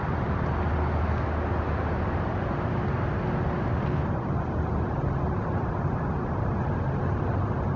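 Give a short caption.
City traffic, with a heavy vehicle's engine rumbling low and steady.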